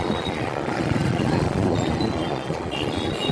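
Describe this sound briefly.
Busy street-market ambience.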